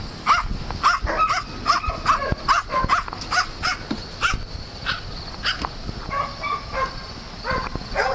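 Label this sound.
dog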